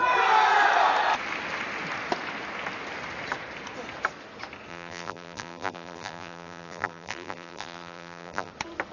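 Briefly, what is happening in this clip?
Table tennis rallies: the celluloid ball clicking sharply off bats and table over and over.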